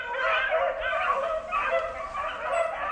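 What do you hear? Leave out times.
A pack of hunting beagles baying together, many voices overlapping without a break, the sound of hounds giving chase on a rabbit's scent.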